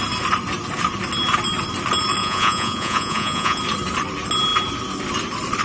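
Many brass bells hung along a decorated carrying pole clanking together as it sways, in an uneven beat of two or three strikes a second over a steady ringing.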